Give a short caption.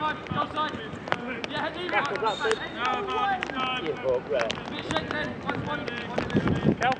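Five-a-side football on artificial turf: players shouting and calling to each other across the pitch. Running footsteps and scattered sharp knocks of the ball being kicked come throughout.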